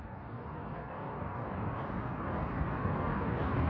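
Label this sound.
traffic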